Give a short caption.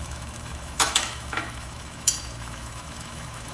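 Thick tomato sauce simmering in a frying pan, bubbling with a faint hiss and a few sharp pops as bubbles burst, over a steady low hum.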